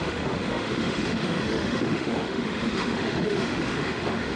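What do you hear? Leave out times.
Freight cars of a New York, Susquehanna & Western freight train rolling past at speed.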